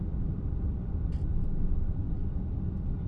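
Steady low road and engine rumble inside a moving SUV's cabin, with a brief hiss about one and a half seconds in.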